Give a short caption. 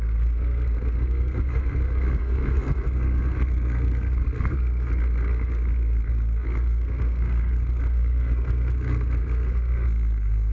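ATV engine running steadily while the quad is ridden along, a loud, unbroken low drone.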